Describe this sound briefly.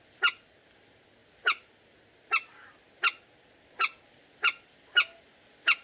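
A common moorhen giving about a dozen short, sharp calls that come faster and faster.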